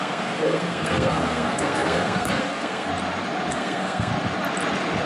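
Steady background room noise with faint, indistinct voices and a few light clicks.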